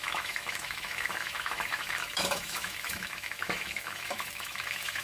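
Fish pieces deep-frying in hot oil: a steady crackling sizzle made of many fine pops, with two louder clicks about two and three seconds in.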